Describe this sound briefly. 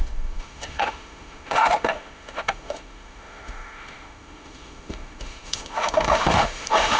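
Metal tongs clicking and clinking against a metal bowl, a plate and a clay pot as cooked beef tail and onions are moved into the pot, with soft wet sounds of the food.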